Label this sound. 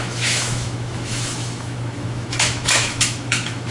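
rifle bolt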